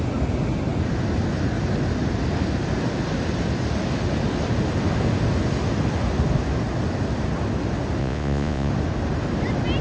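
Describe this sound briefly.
Ocean surf breaking and washing over a rocky shore, a steady rush, with wind buffeting the microphone.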